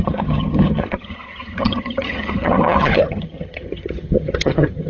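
Water sloshing and gurgling around a camera held half-submerged at the surface, with splashes and scattered sharp clicks; the loudest splash comes about three seconds in.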